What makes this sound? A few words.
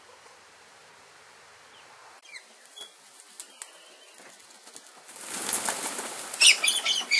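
bird wings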